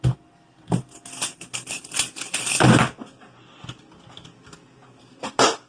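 Pyraminx puzzle being turned very fast in a speedsolve: a quick run of plastic clicks and clacks lasting about two seconds and ending in a loud knock. A single click comes before it, and another sharp knock comes near the end.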